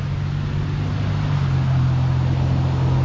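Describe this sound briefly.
A motor vehicle's engine running steadily with a low hum.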